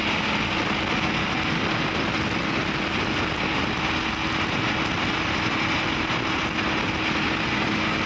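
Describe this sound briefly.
Wind and road noise from pacing a vehicle at highway speed.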